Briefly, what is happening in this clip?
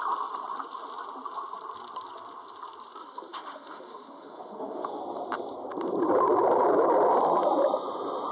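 Muffled water gurgling and rushing heard underwater.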